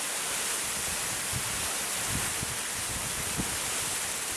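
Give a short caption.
Steady loud rush of water falling over the rocks of a partly frozen mountain waterfall.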